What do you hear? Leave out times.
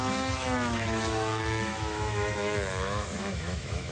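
Radio-controlled aerobatic airplane's engine and propeller in flight, its pitch rising and falling again and again as it throttles and passes overhead, over a steady low hum.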